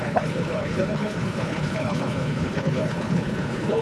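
Steady low rumble of a moving vehicle heard from inside the passenger cabin, with a voice warbling in pitch over it.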